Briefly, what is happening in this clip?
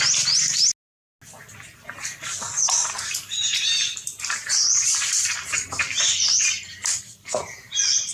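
High-pitched animal chirps and squeaks, short and repeated, mixed with a few sharp ticks.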